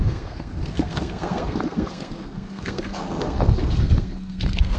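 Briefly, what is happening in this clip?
Water sloshing and splashing around an inflatable dinghy's tubes as it moves slowly through calm water, with wind buffeting the microphone.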